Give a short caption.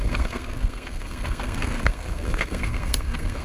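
Mountain bike riding down a rocky gravel trail: tyres crunching and skittering over stones, with the bike rattling and knocking and a low rumble on the camera.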